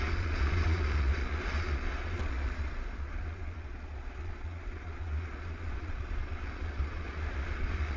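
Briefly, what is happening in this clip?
Kawasaki KLR650 single-cylinder four-stroke engine running as the bike rides along a dirt trail, mixed with heavy wind rumble on the microphone. The level swells and eases with the riding.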